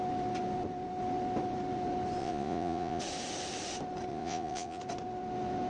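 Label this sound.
air compressor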